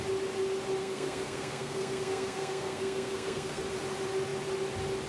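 Rotary floor scrubber with a shampoo solution tank running over a wet, foam-covered rug: a steady motor hum over the even hiss of the brush scrubbing the soapy pile.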